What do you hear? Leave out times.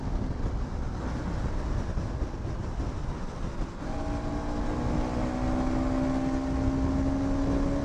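Sport motorcycle engine held at high revs at speed, with a steady rush of wind noise.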